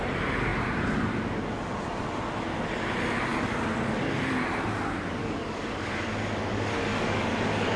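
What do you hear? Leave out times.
KiHa 40/48-series diesel railcar approaching along the line.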